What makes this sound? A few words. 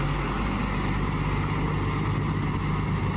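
truck engine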